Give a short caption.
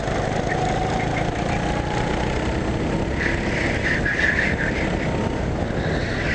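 Rental go-kart engine heard onboard under racing load, its pitch climbing slowly as it accelerates and dropping back into the corners, again and again, with wind rumbling on the microphone.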